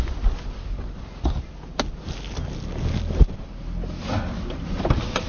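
Inside the cabin of a Honda CR-V driving slowly over a bumpy dirt track: steady low engine and road rumble with scattered knocks and rattles as the car goes over bumps, the loudest a thud about three seconds in.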